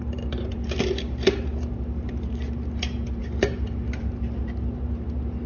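Short sharp clicks and knocks of a wall-mount bracket against a Wi-Fi access point's housing as the two are handled and fitted together, about four of them, over a steady low hum.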